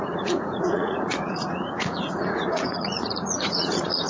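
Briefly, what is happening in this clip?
Small birds chirping and twittering over a steady outdoor hiss, with scattered sharp clicks.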